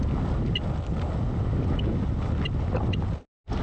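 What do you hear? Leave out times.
Hero XPulse 200 motorcycle's single-cylinder engine running steadily as it is ridden over a rough dirt road, heard from the rider's position.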